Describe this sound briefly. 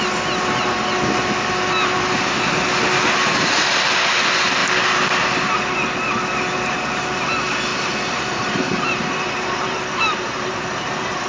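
Tugboat's diesel engine running steadily as the boat manoeuvres away from the quay, a hum with several steady tones.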